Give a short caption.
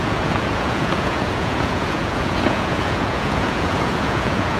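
Steady rushing roar of Niagara Falls, with a few faint, scattered pops and crackles of distant fireworks.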